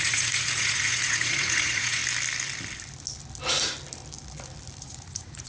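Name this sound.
water tap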